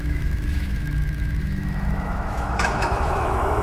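A low, steady rumbling drone, with a rushing hiss that swells in about halfway through and grows louder toward the end.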